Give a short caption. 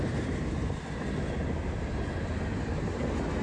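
A long freight train's cars, lumber-loaded flatcars and boxcars, rolling past at close range: a loud, steady rumble and clatter of steel wheels on the rail that keeps going without a break.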